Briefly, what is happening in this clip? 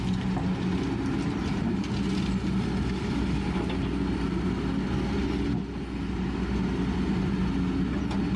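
Kobelco SK200 hydraulic excavator's diesel engine running steadily as the machine digs and lifts its bucket, with a few short knocks.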